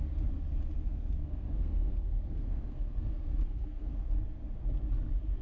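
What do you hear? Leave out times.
Dodge Charger being driven: a steady low rumble of engine and road noise, with a few faint clicks and knocks.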